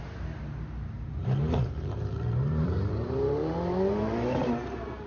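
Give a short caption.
Ferrari 488 twin-turbo V8 engines accelerating hard as the cars pull away one after another, the revs climbing in long rising sweeps.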